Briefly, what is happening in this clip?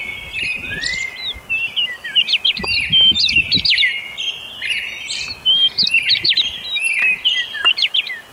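Small birds chirping and chattering continuously, many quick high calls overlapping one another.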